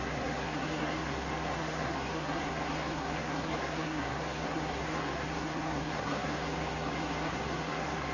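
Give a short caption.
Kubota KL30 tractor's diesel engine running steadily.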